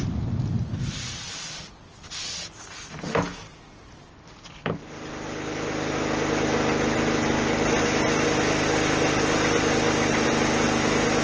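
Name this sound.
sandblaster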